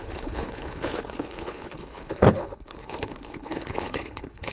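Plastic bags of soft plastic baits crinkling and rustling as hands dig through a canvas tackle bag, with irregular small clicks and one sharp knock about halfway through.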